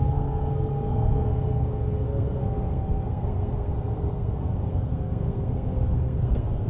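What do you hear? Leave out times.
Mercedes-Benz O407 city bus under way, heard from inside: its six-cylinder diesel engine and ZF Ecomat automatic gearbox run with a steady low rumble and whining tones that drift slowly in pitch with road speed.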